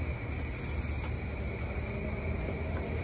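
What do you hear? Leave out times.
Night-time crickets trilling in a steady chorus at two high pitches, over a low rumble and a few faint clicks.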